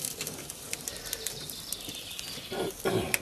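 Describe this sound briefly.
A bird calling outdoors.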